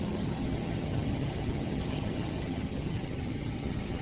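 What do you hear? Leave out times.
Steady low rumble of a car's engine and tyres, heard from inside the cabin as it drives.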